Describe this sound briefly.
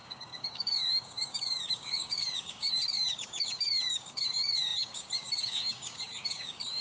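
Several red-winged blackbirds calling: a rapid, overlapping stream of short, downward-slurred chirps, broken now and then by harsher buzzy trills.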